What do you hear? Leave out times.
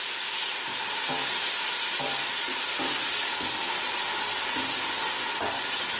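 Sliced onions and whole spices sizzling in hot oil in a stainless steel pot, stirred with a wooden spoon that knocks now and then.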